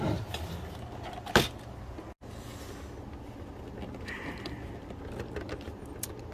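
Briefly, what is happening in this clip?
Screwdriver scraping and prying at a hardened rubber foot melted over a screw in a typewriter's wooden base.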